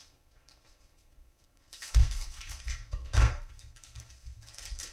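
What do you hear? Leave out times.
Baseball cards being handled: a light rustle as the cards are leafed through.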